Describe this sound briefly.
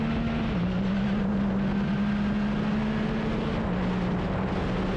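Yamaha YXZ1000R side-by-side running hard on a dirt track, its engine note rising and falling as it speeds up and slows.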